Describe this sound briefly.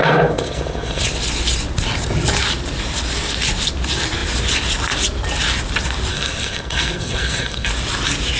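A spatula scraping and mashing sugar into softened butter against the sides of a glass bowl.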